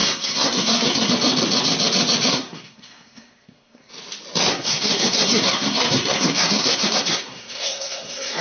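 Hand plasterboard saw cutting through plasterboard in two runs of quick back-and-forth strokes, with a pause of about two seconds between them. The sawing goes fainter for the last couple of seconds.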